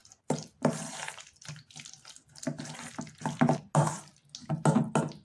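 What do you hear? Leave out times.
A metal spoon stirring a thick cream cheese and diced red pepper mixture in a stainless steel bowl.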